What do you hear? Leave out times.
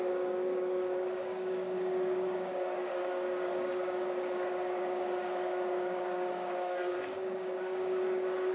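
Hand-held stick blender running steadily in a plastic container of liquid soap mixture, whipping it into a creamy emulsion.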